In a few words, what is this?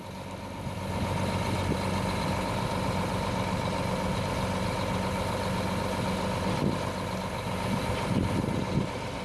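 truck engine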